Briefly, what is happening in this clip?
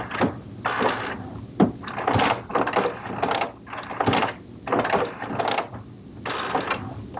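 HP Smart Tank 720/7001 inkjet printer running a level 2 printhead cleaning cycle: its internal mechanism makes stop-and-start mechanical noise in short runs.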